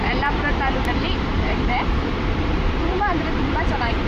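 A woman's voice talking in short phrases over a steady low rumble.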